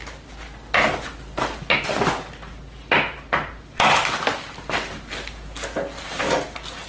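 Hammerstone knocking on a small flint nodule held on a stone anvil in bipolar knapping: a series of sharp stone-on-stone knocks, the loudest about three and a half seconds in.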